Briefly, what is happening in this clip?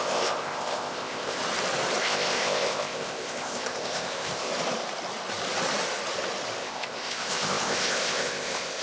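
Small sea waves washing up on a sandy beach.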